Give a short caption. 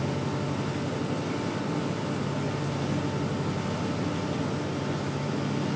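Towboat's diesel engines running steadily under way, a constant drone with a steady hum, heard from inside the wheelhouse.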